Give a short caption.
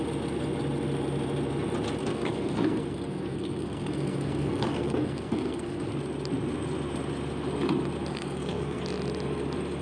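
A tractor engine running steadily alongside a vertical band saw, with the saw blade cutting through log wood in two spells.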